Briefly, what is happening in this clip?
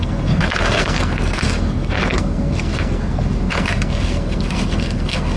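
Wooden chopsticks tossing julienned cucumber with mayonnaise and sriracha in a glass bowl.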